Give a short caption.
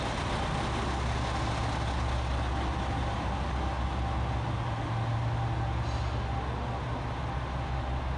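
JR Shikoku 2000-series diesel multiple unit running into the platform.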